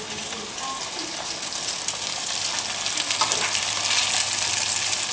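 Bistekaker (Norwegian meat patties) sizzling in a frying pan, the sizzle gradually getting louder.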